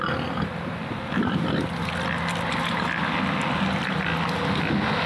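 Pigs grunting a few times close by, over steady wind noise on the microphone.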